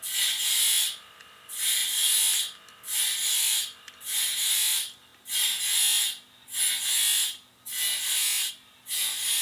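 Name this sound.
file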